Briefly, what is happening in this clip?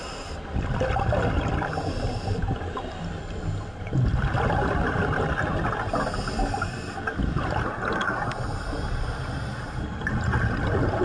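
Underwater scuba breathing.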